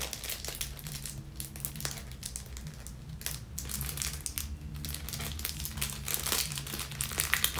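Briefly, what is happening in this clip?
Irregular crinkling and rustling with many small clicks close to the microphone, like handling noise.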